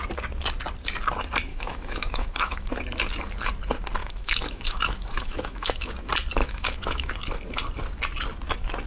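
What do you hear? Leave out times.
Close-miked eating sounds: sea snails in chili oil sucked from their shells, bitten and chewed, with many sharp, wet, irregular clicks and a few longer slurps.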